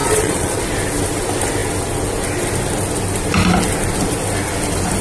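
Low, steady sizzle of diced carrots frying in oil in an aluminium pot as chopped green bell peppers tumble in, with a few light clicks near the start. A short metallic clank about three and a half seconds in.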